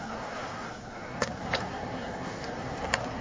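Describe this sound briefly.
Pre-cooked potatoes and scrambled eggs sizzling in a pan on a Primus camp stove.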